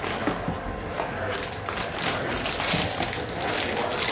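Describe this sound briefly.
Clear plastic shrink wrap being peeled off a cardboard trading-card box and crumpled by hand: irregular crinkles and light crackles.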